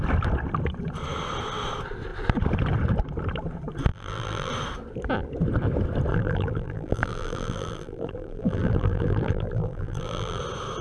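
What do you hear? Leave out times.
Scuba diver breathing through a regulator underwater.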